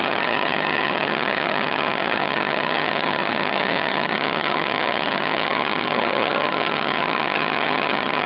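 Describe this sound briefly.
SK-5 Niva combine harvester running steadily while windrowing buckwheat: a loud, constant drone of the engine and the moving header, heard from the cab.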